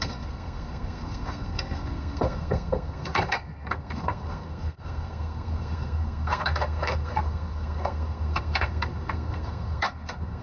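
Scattered light clicks and knocks of hands working a fold-down storage bin under a motor home: a sewage hose pushed in and a small metal latch pin handled and fitted. Underneath runs a steady low hum.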